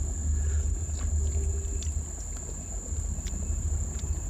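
Steady high-pitched drone of insects over a low rumble, with scattered faint ticks and pops from a pot of chowder simmering.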